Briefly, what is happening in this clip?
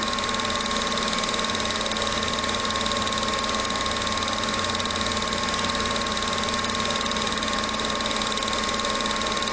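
Home-movie film projector running.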